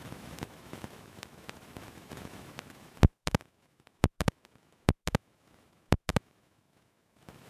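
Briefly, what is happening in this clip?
A steady noisy din with faint clicks.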